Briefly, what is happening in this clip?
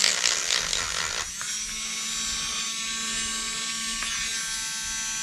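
Handheld corded rotary tool running at high speed, its motor whine shifting and wavering in pitch as the bit is pressed against the workpiece. Louder bursts of grinding hiss come several times.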